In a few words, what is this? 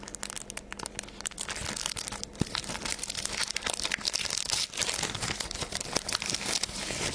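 sticker sheet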